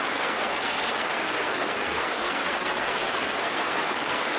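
A small mountain stream flowing: a steady rush of running water.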